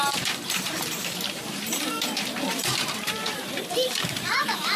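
Murmur and chatter of many young children between pieces, with small clicks and knocks as they pick up their keyboard instruments, and one sharp knock about halfway through.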